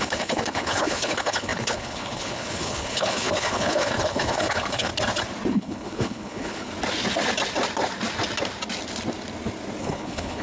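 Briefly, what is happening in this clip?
Food frying and sizzling in a pot, with a spoon stirring and scraping against the pan; the sound changes abruptly several times.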